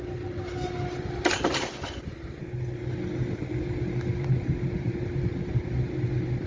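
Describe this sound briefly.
Vehicle traffic running past.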